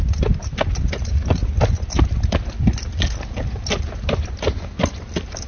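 Shoe footsteps on asphalt at an even walking pace, about three steps a second, over a steady low rumble.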